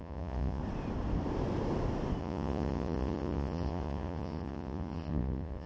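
Airflow of paraglider flight buffeting an action camera's microphone: a loud, steady, dense rumble. From about four seconds in, faint short high beeps repeat roughly every 0.7 s.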